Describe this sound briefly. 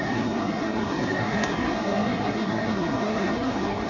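Cabin noise of an Airbus A330-200 climbing, heard beside its wing-mounted turbofan engine.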